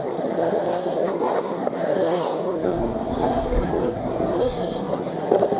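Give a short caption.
Walking on a forest trail: steady footsteps and rustling.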